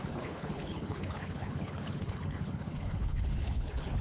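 Steady outdoor rush with wind buffeting the microphone, the low rumble swelling about three seconds in.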